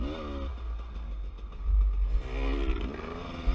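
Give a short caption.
Dirt bike engine running hard on the trail.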